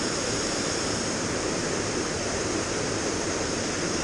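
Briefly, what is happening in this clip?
Waterfall rushing steadily.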